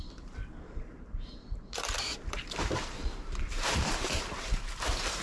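Film SLR camera being handled and fired: a quieter start, then a series of sharp clicks and knocks from about one and a half seconds in, the loudest about three and a half seconds in.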